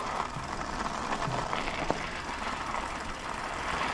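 E-bike riding over packed snow and ice: a steady noise of tyres rolling on the frozen surface and wind on the microphone, with a faint knock about two seconds in.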